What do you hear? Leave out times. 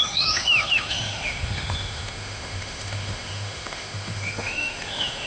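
Birds calling.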